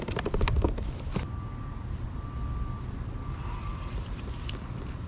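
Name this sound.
fishing gear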